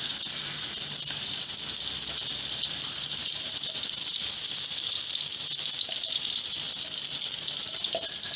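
Blended chili-and-shallot spice paste frying in oil in a steel wok: a steady sizzle with fine crackles, from oil that is only moderately hot.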